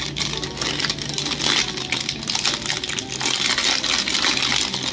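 Clear plastic bag crinkling in the hands as it is worked open, a dense run of irregular crackles.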